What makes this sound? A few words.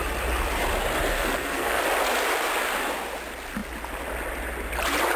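ocean waves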